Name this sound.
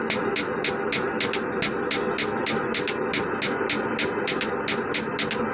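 hammer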